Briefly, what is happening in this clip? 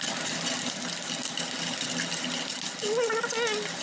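Hot oil sizzling and crackling in a frying pan as sticks of food deep-fry in it, a steady hiss with many small pops.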